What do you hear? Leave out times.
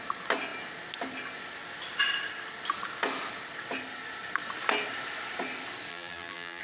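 Small metal parts clicking and clinking against each other and against the metal rails and fixture of an automatic loading machine, over a steady machine hum.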